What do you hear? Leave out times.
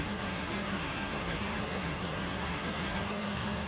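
Crane truck's engine and hydraulic pump running steadily as the crane takes up the load, with a strong steady hum. The pitch steps slightly lower late on.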